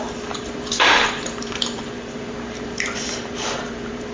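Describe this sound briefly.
Eating close to the microphone: quiet chewing of jambalaya penne pasta, broken by a few sharp clicks of a metal fork and a wooden spatula against the electric griddle pan.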